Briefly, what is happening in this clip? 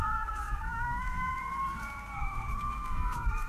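Several emergency-vehicle sirens, fire trucks among them, wailing at once, their slow rising and falling pitches crossing each other. A steady low rumble runs underneath.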